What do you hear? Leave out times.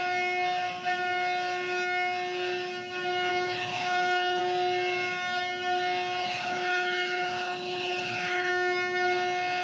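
CNC router spindle running with a steady high whine while the bit cuts into wood, the cutting noise swelling and easing as the tool moves.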